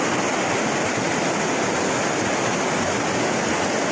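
Steady rush of a river's flowing water.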